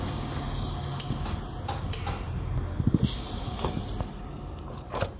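Hand tools and metal parts clinking and knocking as a mechanic works at a scooter's rear brake drum, with a quick cluster of clicks about two and a half seconds in and a louder knock near the end, over a steady low hum.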